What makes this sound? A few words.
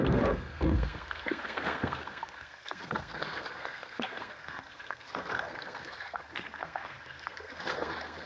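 kayak paddle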